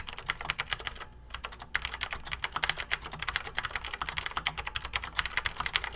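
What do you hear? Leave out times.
Fast, continuous touch-typing on an NEC APC 102 keyboard with NEC Blue Oval mechanical switches: a rapid stream of clicky keystrokes, similar to Cherry MX Blue switches, broken by brief pauses several times.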